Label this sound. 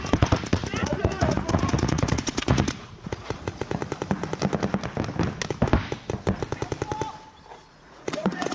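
paintball gun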